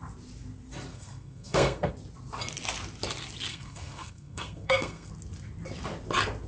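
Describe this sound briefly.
Metal spoon stirring flour into a thick mash of potato and broccoli in a glass mixing bowl, with irregular knocks and scrapes against the glass.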